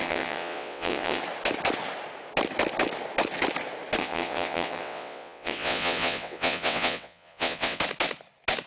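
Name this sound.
rifle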